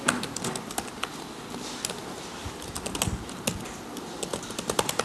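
Typing on a computer keyboard: irregular key clicks, bunching into a quicker run near the end.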